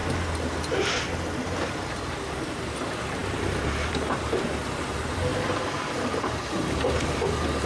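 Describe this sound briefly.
Game-drive safari vehicle's engine running with a steady low rumble.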